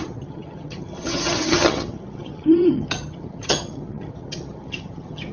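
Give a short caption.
A person slurping cold ramen noodles in two long slurps.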